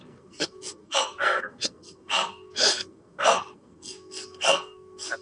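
A person doing the shamanic breathing technique: quick, sharp breaths in through the nose and forceful breaths out through the mouth, in a rapid series of about two breaths a second.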